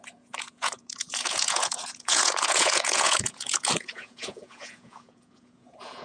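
Foil wrapper of a trading-card pack crinkling and tearing open, an irregular run of crackling that is densest in the middle and dies away about four and a half seconds in.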